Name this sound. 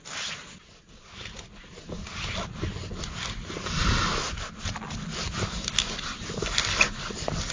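hand auger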